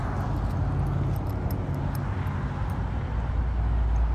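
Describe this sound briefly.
Road traffic.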